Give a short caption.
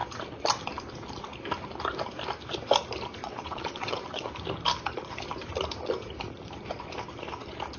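Small dog eating wet food with chicken and chayote chunks from a stainless steel bowl: continuous irregular wet smacking, chewing and licking clicks.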